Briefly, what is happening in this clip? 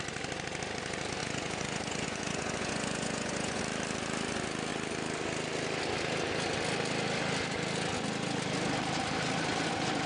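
MTD two-stage snowblower's small engine catching and settling into a steady run.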